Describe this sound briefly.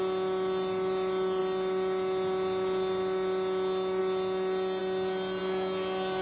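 Steady electrical hum from an induction melting furnace's power supply cabinet, a low drone with a stack of even overtones that holds unchanged throughout.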